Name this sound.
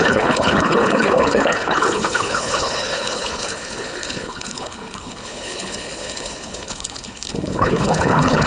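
scuba bubbles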